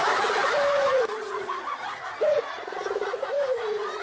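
A comic laughing sound, played twice about two and a half seconds apart: each time a quick upward yelp, a fast stuttering chuckle, then a long falling whine. Crowd noise runs underneath.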